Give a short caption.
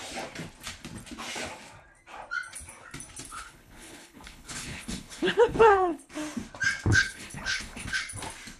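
Dog whining and whimpering while pawing and nosing at a squeaker football, with claws and the toy clicking and scuffing on a tile floor.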